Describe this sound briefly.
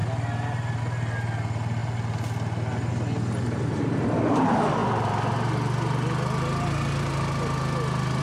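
Engine of a road vehicle running steadily while under way, with wind and road noise.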